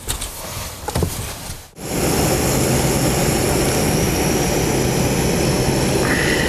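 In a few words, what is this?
camp stove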